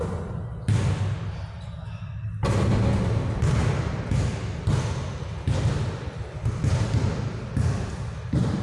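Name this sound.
basketball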